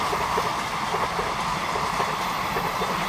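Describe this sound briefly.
JR Freight EH500 electric locomotive hauling a long container freight train past.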